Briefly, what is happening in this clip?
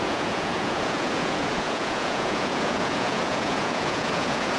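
Bourne river in flood: a torrent of white water rushing in a steady, loud wash of noise, swollen by a cloudburst.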